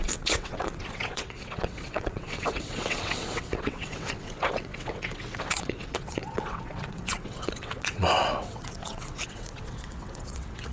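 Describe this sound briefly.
Close-miked chewing and biting of yangnyeom-sauced boneless fried chicken: many short mouth clicks and crunches, with a few longer noisy chewing passages.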